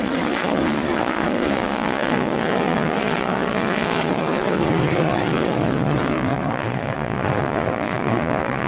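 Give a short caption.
Dassault Rafale C fighter jet's twin Snecma M88 turbofans running loud and steady through a display manoeuvre.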